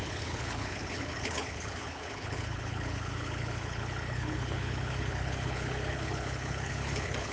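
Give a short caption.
Engine of a small open vehicle running as it drives slowly across a grass showground.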